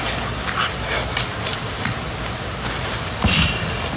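A lacrosse ball smacks into a pitch-back rebounder net once, sharply, about three and a half seconds in. A fainter knock of ball on stick or frame comes about two seconds in.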